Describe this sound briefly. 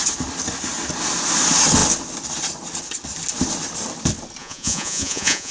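Packing peanuts rustling and a cardboard shipping box being handled as a case is dug out of it, with irregular sharp knocks and bumps.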